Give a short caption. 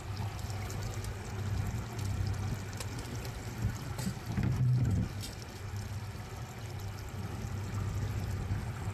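Boat's outboard motor running at idle with a steady low hum, and water sloshing against the hull.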